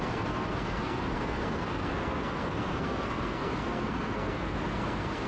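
Steady rushing of the fast-flowing Niagara River current, an even wash of water noise without breaks.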